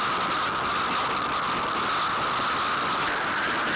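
Steady, loud road noise of a car driving on a wet road in the rain: tyre hiss on the wet surface mixed with wind and rain noise.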